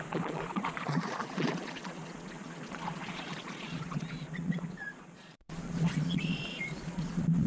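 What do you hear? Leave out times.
Water splashing and sloshing as a hooked trout thrashes at the surface.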